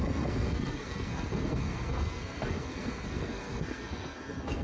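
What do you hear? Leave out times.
Railway carriage hauled by a class 08 diesel shunter running along the track.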